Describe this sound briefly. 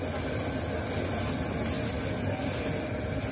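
Chopped chicken with onion and green chillies sizzling on a large flat iron griddle, stirred and scraped with a metal spatula.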